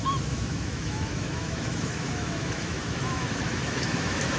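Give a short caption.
Steady outdoor rumble and wind noise on the microphone.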